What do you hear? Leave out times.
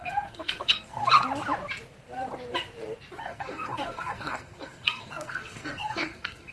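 A flock of chickens clucking and calling continually while feeding, in many short overlapping calls.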